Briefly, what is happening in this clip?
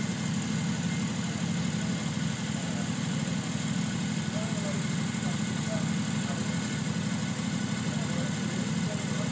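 Adventure motorcycle engines idling.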